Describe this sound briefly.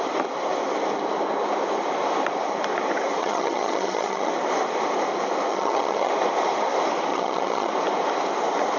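Whitewater rapids rushing and splashing around a kayak.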